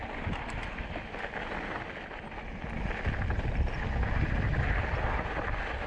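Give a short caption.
Mountain bike rolling over rocky dirt singletrack: tyres crunching on gravel and rock, with frequent knocks and rattles from the bike over bumps, and wind rumbling on the microphone.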